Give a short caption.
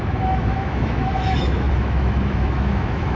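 Cincinnati Bell Connector electric streetcar passing through an intersection.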